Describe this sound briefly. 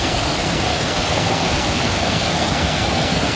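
Waterfall: a steady, unbroken rush of falling water.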